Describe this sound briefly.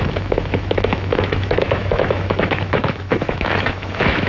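Hoofbeats of a galloping horse, a rapid run of sharp knocks, over the steady low hum of an old film soundtrack.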